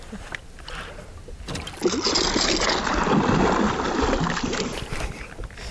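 Hooked bass thrashing at the surface beside the boat: a burst of splashing starts about one and a half seconds in and lasts about three seconds, over quiet water lapping.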